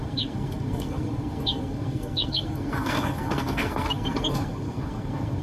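Baby chicks peeping faintly: single short, high, falling peeps every second or so. A brief scratchy rustle comes about two and a half seconds in, then a few quick softer peeps, over a steady low hum.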